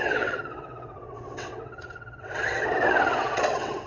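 Moo can toy tipped twice, each time giving a falling, wavering 'moo'; the second starts about two and a half seconds in.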